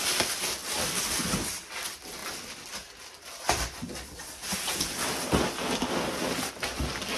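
Packing materials being handled: plastic wrap crinkling, foam packing pieces and a cardboard box lid rustling, with three light knocks in the second half.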